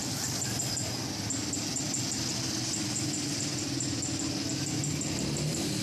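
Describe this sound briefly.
Street traffic.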